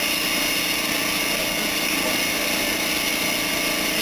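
Steady, unchanging hum and hiss with one faint click about two seconds in.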